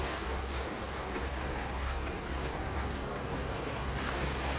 大窟澳, Gongliao District - Rocks and waves
Rocks and waves, Very hot weather
Zoom H6 Ms+ Rode NT4